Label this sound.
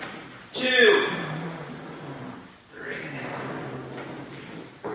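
voice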